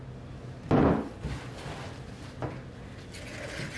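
A plastic bucket of soap batter set down on a stainless steel worktable: one sharp knock about a second in, then a much smaller knock a couple of seconds later.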